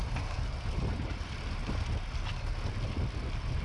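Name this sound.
bicycle bell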